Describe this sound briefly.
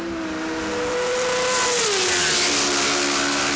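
A string of sport motorcycles passing at racing speed, their engines revving high. The pitch of each rises, steps and falls as it goes by, and the bikes overlap.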